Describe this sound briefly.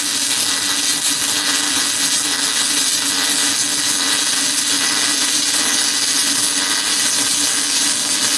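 MIG welder arc with CO2 shielding gas, welding 3–4 mm steel plate.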